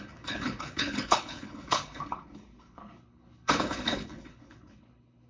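A broken, wobbling ceiling fan clattering and clanking as it spins, with irregular sharp metal knocks, then one loud impact about three and a half seconds in, after which the clatter dies away to a faint hum.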